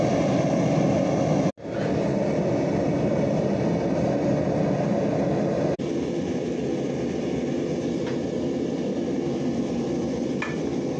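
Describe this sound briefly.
A gas forge burner running steadily.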